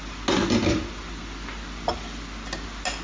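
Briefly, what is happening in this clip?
A utensil clicking and scraping against a glass mixing bowl as mashed banana is stirred into flour batter.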